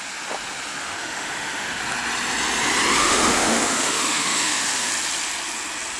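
A car driving past on a narrow asphalt road, its engine and tyre noise growing louder as it approaches, passing close about three and a half seconds in, then fading as it drives away.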